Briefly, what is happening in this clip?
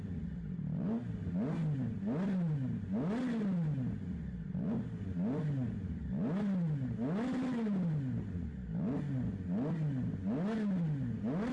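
Triumph Tiger Sport 660's inline three-cylinder engine, breathing through a catback exhaust with a Black Knight muffler, being blipped on the throttle while standing still.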